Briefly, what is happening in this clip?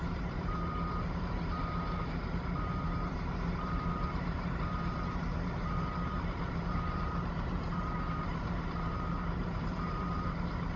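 Backup alarm on heavy construction equipment beeping at an even pace, over a diesel excavator engine running under load.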